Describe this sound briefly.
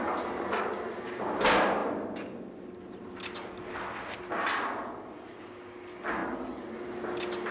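Steel cattle chute panels and gates clanging and rattling as cattle are worked through, with repeated sharp metal knocks and a steady hum underneath.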